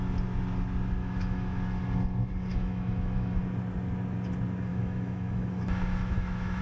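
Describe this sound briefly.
Honda four-stroke outboard motor running steadily at cruising speed, a loud even drone under a rushing hiss.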